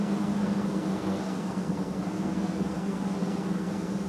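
Boat motor running steadily under way, heard from inside the enclosed cabin as a loud, even drone with one steady pitch.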